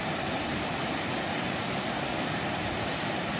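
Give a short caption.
A waterfall close by: water pouring over a rock ledge into a pool, a steady, even rushing.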